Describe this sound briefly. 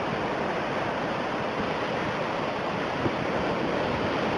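Hurricane-driven surf breaking on a rocky shore: a loud, steady rush of waves and foaming wash, with wind buffeting the microphone.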